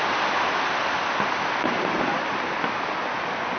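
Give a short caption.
Aerial firework shells bursting in the distance.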